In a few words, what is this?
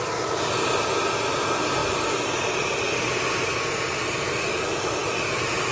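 hair dryer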